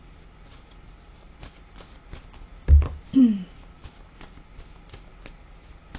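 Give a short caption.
A deck of oracle cards being shuffled by hand, with many soft papery card clicks.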